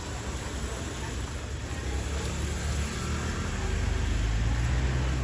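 Low engine rumble of a motor vehicle passing close by on the street, growing louder about halfway through.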